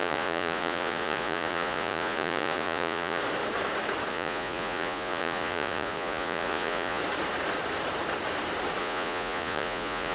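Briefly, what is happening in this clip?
Steady rain, heard as an even hiss with no breaks.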